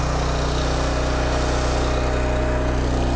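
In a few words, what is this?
log splitter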